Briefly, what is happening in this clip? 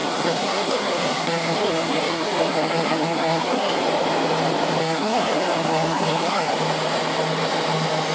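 Freight train passing, its wheels running on the rails at a steady level.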